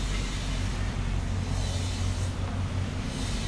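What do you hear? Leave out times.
Steady low machine hum, engine-like, over a constant background noise.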